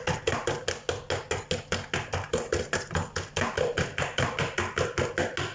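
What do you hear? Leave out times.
Hand whisk beating a runny egg mixture in a plastic bowl.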